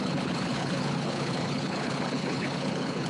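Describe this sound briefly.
A fishing boat's engine running steadily at a constant low hum, with a faint steady high whine above it.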